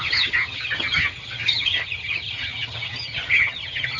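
A flock of young local chickens, about a month old, calling all at once: many short, high, overlapping clucks and cheeps with no pause.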